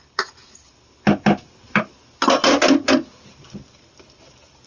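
Sharp taps and knocks of a plastic measuring cup and a wooden spoon against a plastic mixing bowl, as a thick dressing is knocked and scraped out of the cup. They come singly about a second apart, with a quick run of louder taps about two and a half seconds in, then stop.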